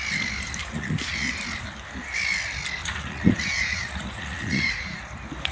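Gulls calling over open water, a string of short harsh calls repeating about once or twice a second. Wind rumbles on the microphone, with a brief low thump about three and a half seconds in.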